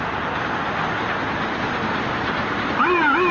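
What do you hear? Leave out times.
Steady night road-traffic noise.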